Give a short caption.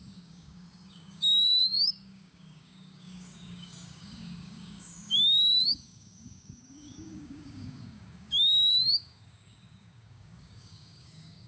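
Female oriental magpie-robin calling.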